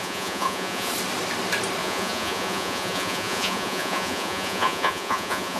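Milk sizzling in a hot butter-and-flour roux in a stainless steel pot while it is stirred for béchamel, a steady hiss with the wooden spatula clicking against the pot a few times near the end.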